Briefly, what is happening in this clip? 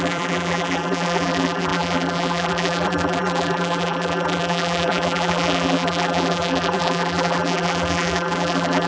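Fast-flowing mountain stream rushing over rocks in white water: a steady, unbroken sound of running water.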